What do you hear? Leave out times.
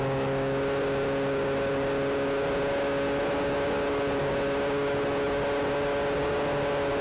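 Electric motor and propeller of an FPV model plane running at steady throttle, a loud droning hum heard from on board.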